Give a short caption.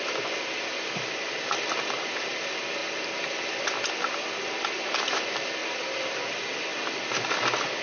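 Scattered light clicks and taps with faint fabric rustling as laundry is hung over a metal clothes-drying rack.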